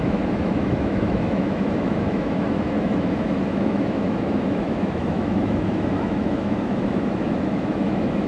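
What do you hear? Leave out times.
Steady running noise of a car driven slowly, heard from inside: engine and tyre noise with no change through the stretch.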